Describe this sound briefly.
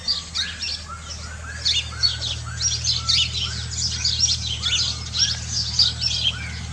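Many birds chirping and calling at once in a dense, continuous chorus of short high notes, over a steady low hum.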